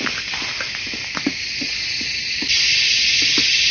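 Pot of water heating for coffee: a steady high hiss with scattered small ticks and pops. The hiss gets suddenly louder about three seconds in.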